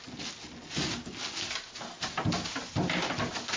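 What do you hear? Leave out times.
Plastic plumbing pipe being handled and worked inside an opened wall cavity.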